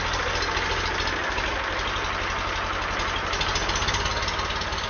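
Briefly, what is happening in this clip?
1967 IHC 423 tractor's diesel engine running, mostly at a steady idle, its note shifting a few times as the tractor is moved about.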